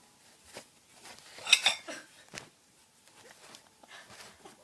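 Cardboard pizza box scraping and rustling as a kitten pushes its head and paws into it. There is a burst of sharp clattering knocks at about two seconds in, the loudest moment, then softer scraping.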